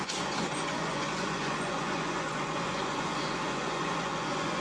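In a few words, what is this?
backhoe loader engine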